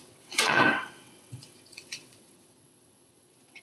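A kitchen knife working on a wooden cutting board: one short crunching scrape about half a second in, then a few faint light clicks.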